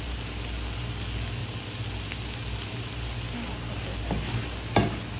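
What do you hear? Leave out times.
Green beans, carrots and egg sizzling in a hot wok while a wooden spatula stirs them, with scattered clicks and scrapes of the spatula against the pan.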